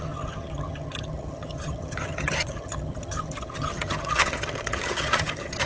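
Someone chewing curly fries close to the microphone: quiet, irregular soft crunches and small clicks, with a faint scraping of the paper fry carton. The crackles come closer together toward the end.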